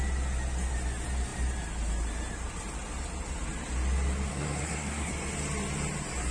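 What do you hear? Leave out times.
Truck's diesel engine heard from inside the cab as the truck moves slowly, a low rumble that swells and eases several times.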